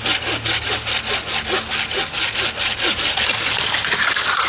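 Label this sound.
hand saw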